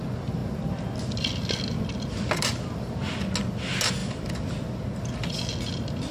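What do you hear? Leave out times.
Steady low background hum of a quiet eating place, with a few sharp clicks and clinks.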